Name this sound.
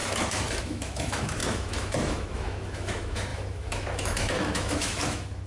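pigeon wings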